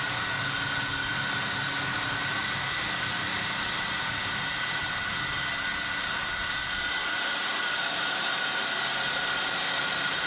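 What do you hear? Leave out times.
Evolution S210CCS metal-cutting circular saw running under load as its blade cuts through half-inch steel plate: a loud, steady cutting noise with a high whine.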